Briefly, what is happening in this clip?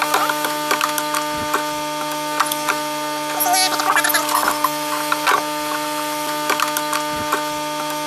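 Steady electrical hum, with scattered light clicks and knocks and a few brief rustles from handling an opened CRT television's chassis and wiring.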